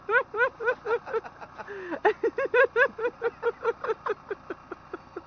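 A woman laughing at length: a quick run of short 'ha' pulses, about four or five a second, fading off near the end.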